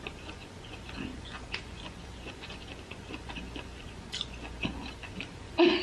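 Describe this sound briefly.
A person chewing king crab meat, with soft scattered mouth clicks and smacks.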